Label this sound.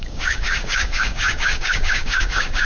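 rubbing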